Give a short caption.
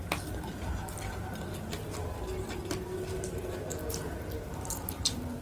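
Close-miked eating sounds of a person eating: wet chewing and mouth smacks with scattered sharp clicks.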